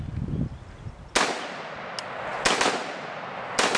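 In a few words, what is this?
rifle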